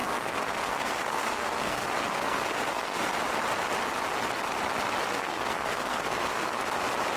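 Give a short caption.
Torrential rain falling steadily, a dense, even hiss of drops that holds at one level throughout.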